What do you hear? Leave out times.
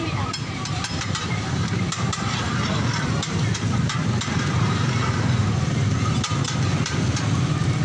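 Metal spatula clicking and scraping on a steel griddle while burger buns are pressed and toasted on it.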